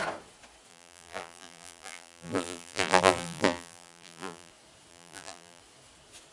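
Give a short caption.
Irregular clinks and knocks of cooking utensils, a spatula against a frying pan and plate as pancakes are flipped and moved, with quiet gaps between.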